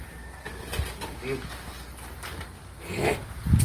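A steel shovel scraping and scooping into a pile of dry cement and gravel while the mix is turned by hand. There are a few brief scrapes, the loudest near the end, with faint voices underneath.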